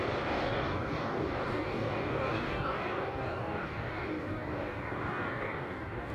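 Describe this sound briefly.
Boeing 777-300ER's twin GE90-115B turbofans on final approach.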